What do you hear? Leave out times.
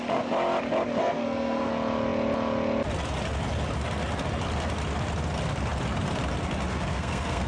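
Drag cars running at the starting line.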